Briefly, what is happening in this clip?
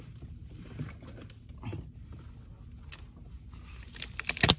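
A crab-catching hook rod probing a muddy crab burrow among tree roots, making scattered clicks and scrapes.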